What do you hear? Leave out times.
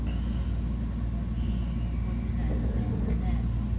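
Steady low rumble and hum of a Meitetsu 3100 series electric train just after its doors have closed.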